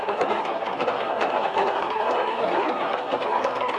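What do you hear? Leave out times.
Heavy rain falling on the metal roof of a VW Beetle, heard from inside the car as a dense, steady patter.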